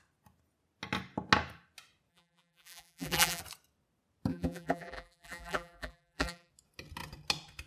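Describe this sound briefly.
Rusty pressed-steel toy parts being handled and dismantled: scattered metal clinks, knocks and scrapes.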